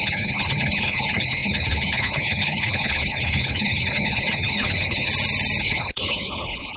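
Vehicles driving through deep flood water, a steady drone of engines under the wash of tyres through water. The sound cuts off abruptly about six seconds in and comes back quieter.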